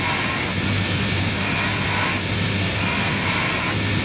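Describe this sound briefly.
Belt grinder running with a steady hiss over a low motor hum.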